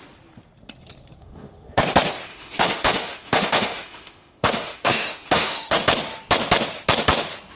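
Pistol shots during a practical-shooting course of fire: a lull of about two seconds, then a long string of close to twenty shots, many fired in quick pairs, a few per second.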